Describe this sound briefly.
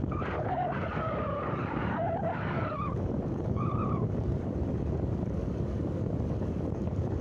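Steady wind rush on the microphone mixed with the road noise of riding along a road.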